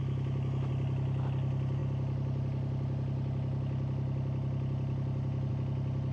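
Yanmar mini excavator's diesel engine idling steadily, an even low hum.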